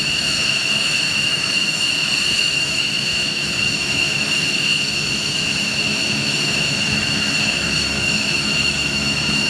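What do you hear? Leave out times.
Turbine aircraft engines running at idle: a loud, steady high-pitched whine.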